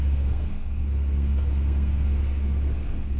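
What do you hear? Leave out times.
Class 840 RegioSpider diesel railcar running along the track: a steady low rumble of engine and wheels on rail.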